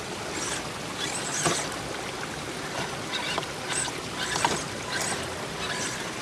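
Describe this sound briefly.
Shallow rocky creek trickling over stones.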